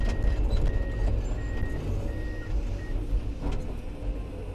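Excavator's travel alarm beeping as the machine tracks backward, a short high beep about every three-quarters of a second that stops about three seconds in. Under it the diesel engine runs steadily, heard from inside the cab.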